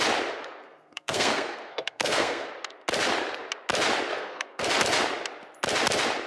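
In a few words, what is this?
rifle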